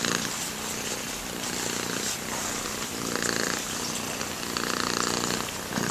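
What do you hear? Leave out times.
Domestic cat purring faintly while being stroked.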